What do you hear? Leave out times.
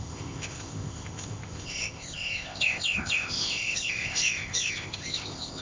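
A bird calling from the palm.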